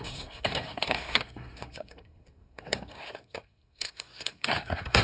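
Clear plastic zip-lock bag crinkling as it is handled and opened, with light clicks of small resin model-kit parts tipped out onto a cutting mat. The crackling pauses briefly in the middle, then starts again.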